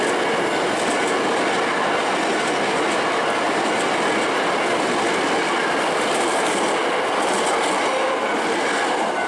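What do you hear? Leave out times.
Hankyu electric commuter trains passing close by, wheels clattering over the rail joints.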